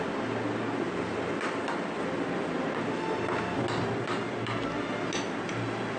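Metal utensil stirring thick chocolate cake batter in a ceramic plate, clinking sharply against the china several times through the middle of the stretch, over a steady low hum.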